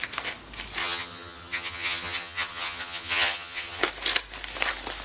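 Parcel packaging being opened by hand: irregular crinkling and rustling, with short crackles.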